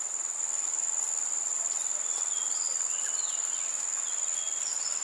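Steady, high-pitched drone of insects in tropical greenery, with a few faint short chirps partway through.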